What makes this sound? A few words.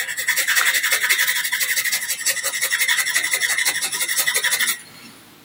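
pencil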